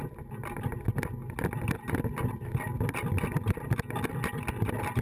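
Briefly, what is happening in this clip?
Continuous loud rush with a steady whir, from the flying-fox trolley's pulleys running on the cable and wind on the trolley-mounted camera's microphone.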